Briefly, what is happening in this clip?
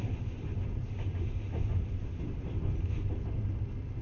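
Passenger train running on the rails, a steady low rumble heard from inside the carriage.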